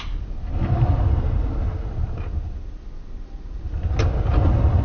Sound effects > Objects / House appliances
Rolling Drawer 08
drawer, open